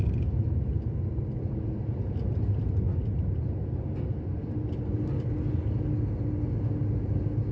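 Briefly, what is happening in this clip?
Steady engine and road rumble heard from inside a moving vehicle's cab on the highway.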